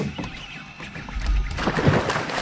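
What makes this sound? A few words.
fish splashing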